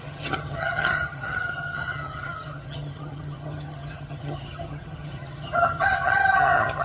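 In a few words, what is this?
rooster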